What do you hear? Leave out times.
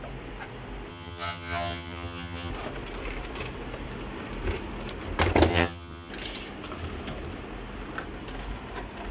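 Scattered light clicks and clatter of hands handling plastic and metal scanner parts and tools during disassembly.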